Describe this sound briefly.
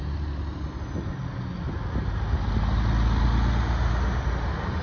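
Diesel semi-truck engines pulling away under hard acceleration, the loud exhaust note climbing in pitch through each gear and falling back at the shifts.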